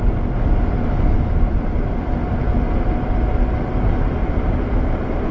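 Wind rushing over the microphone of an electric bike ridden at speed: a steady, heavy rumble with no let-up. A faint steady whine sits under it through the first half.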